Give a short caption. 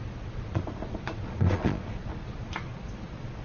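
Metal spoon clinking and scraping against a plastic takeout container and a bowl as curry is spooned over rice. Scattered light clicks.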